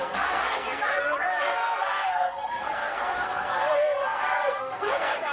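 A crowd of excited boys shouting and yelling together at close range, many young voices overlapping at once.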